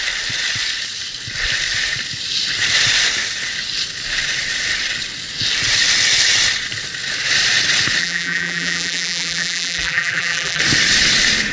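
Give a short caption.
Skis hissing and scraping over packed snow, swelling and fading with each turn.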